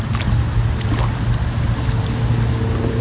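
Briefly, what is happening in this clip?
A hooked small pike splashing at the side of a fishing kayak as it is pulled up, with a few light splashes and clicks. Under them runs a steady low rumble.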